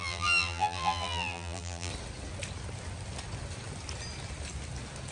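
A rooster crowing once near the start, about a second and a half long.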